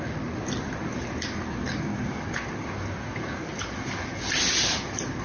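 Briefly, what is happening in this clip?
Close-miked chewing and mouth sounds of a person eating.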